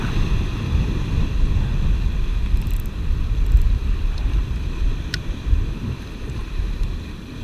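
Wind buffeting the microphone over the wash of surf breaking against shoreline rocks, a steady low rumble. A few faint clicks come through about two and a half and four and a half seconds in.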